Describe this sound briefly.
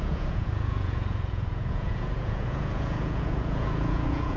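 Street traffic heard while riding along in it: a steady heavy rumble of wind and road noise with engines of the surrounding cars and motorbikes.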